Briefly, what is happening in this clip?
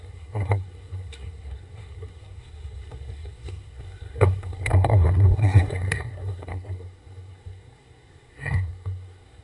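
Handling noise of a paintball player creeping through dry brush: rustling and rubbing of gear against the camera over a low rumble.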